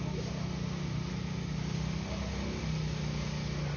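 A steady low motor hum that drops slightly in pitch about three seconds in.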